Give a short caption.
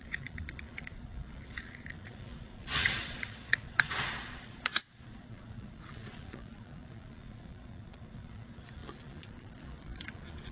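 Small plastic clicks, taps and scraping from a Jaguar key fob's casing being handled and pressed together.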